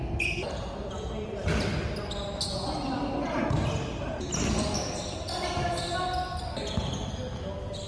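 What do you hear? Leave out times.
Basketball game in play: a basketball bouncing and thudding on a hard court floor, with players' voices calling out over it.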